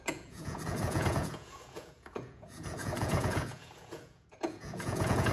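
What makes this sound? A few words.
recoil starter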